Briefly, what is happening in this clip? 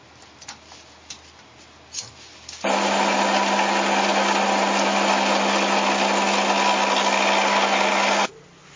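Scattered small clicks and taps as a clamp and sandpaper are handled on a snakewood blank.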